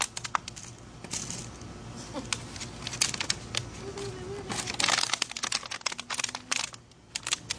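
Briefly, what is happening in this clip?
Empty plastic water bottle crinkling and clattering in fits as a puppy chews and paws at it in a plastic kiddie pool, with scattered sharp clicks.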